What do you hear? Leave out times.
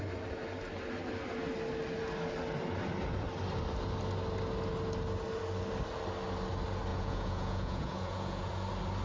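Bobcat S185 skid steer's diesel engine running steadily under load while its snowblower attachment spins and throws snow, with a steady whine over the engine drone.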